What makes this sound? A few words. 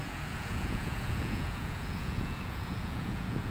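motorcycle traffic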